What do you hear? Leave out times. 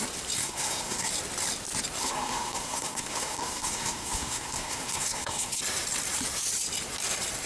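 Knife blade scraping and picking at packed cave dirt.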